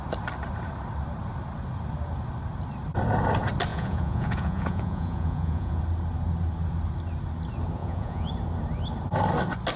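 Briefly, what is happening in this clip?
Steady low outdoor rumble of road traffic.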